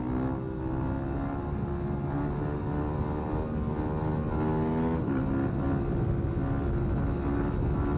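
Yamaha supermoto's engine pulling steadily in a wheelie, its pitch climbing slowly, dropping at a gear change about five seconds in, then climbing again, with wind rushing over the helmet microphone.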